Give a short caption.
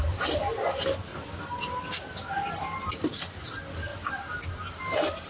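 Close mouth sounds of someone eating rice and chicken curry.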